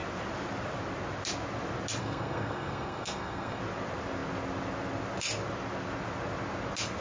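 Bonsai pruning cutters snipping small twigs off a ficus bonsai: about five sharp snips spread out over a few seconds, one a little past the middle the loudest, as a rough cut is cleaned up.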